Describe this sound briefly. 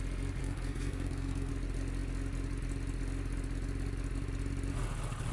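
Kawasaki Ninja ZX-10R's inline-four engine idling while warmed up.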